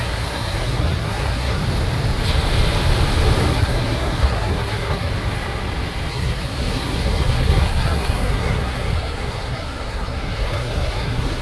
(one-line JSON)
{"title": "Baishawan Beach, New Taipei City - Sound of the waves", "date": "2016-04-17 07:03:00", "description": "at the seaside, Sound of the waves", "latitude": "25.28", "longitude": "121.52", "timezone": "Asia/Taipei"}